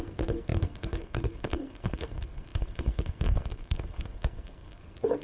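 Fingers and nails tapping and handling the hard plastic capsule of a Zuru Foodie Mini Brands toy close to the microphone: quick, irregular taps several a second that stop about a second before the end.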